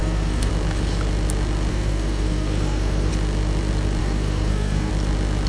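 A steady low hum, even in level throughout, with a few faint ticks over it.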